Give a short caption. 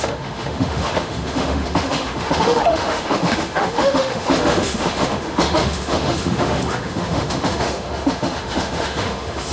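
Passenger train running at speed, heard from inside the carriage: a steady rumble of wheels on the rails with irregular clicks and knocks.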